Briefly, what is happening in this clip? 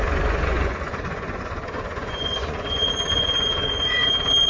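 IMT 577 DV tractor's diesel engine running steadily under load while pulling a three-shank subsoiler through the ground.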